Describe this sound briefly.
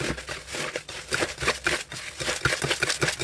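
Hands squishing and kneading slime, with dense crackling and popping clicks.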